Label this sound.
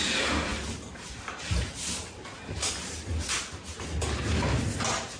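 furniture handling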